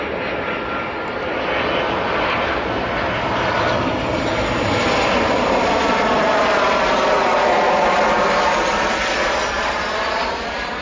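Boeing 737-700 BBJ's twin CFM56-7B turbofan jets at approach power as the airliner passes on short final. A steady jet rush with a thin whine swells to its loudest about seven seconds in, with a sweeping, phasing quality as it goes by, then eases off near the end as the jet flares for touchdown.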